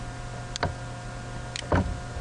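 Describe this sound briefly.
Steady electrical hum and hiss, with a few sharp computer mouse clicks.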